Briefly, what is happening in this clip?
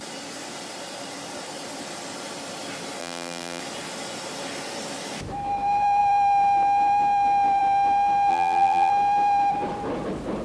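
Steam locomotive sounds.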